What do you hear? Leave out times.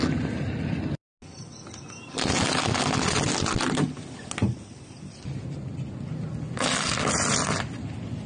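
A car tyre rolling over and crushing a series of objects in turn.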